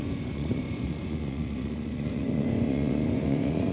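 Ducati Panigale V4R's 998 cc V4 engine heard from the rider's seat while cruising in fifth gear, with wind rushing past; about halfway through the engine grows louder and its note rises gradually as the bike picks up speed.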